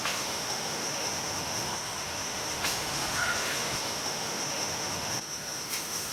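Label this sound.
insect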